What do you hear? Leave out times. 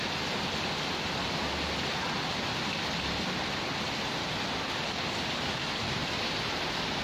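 Heavy rain falling steadily on a concrete yard, an even, unbroken hiss.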